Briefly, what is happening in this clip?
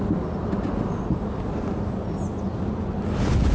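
Honey bees buzzing steadily around an opened hive, a colony disturbed by a late-evening inspection.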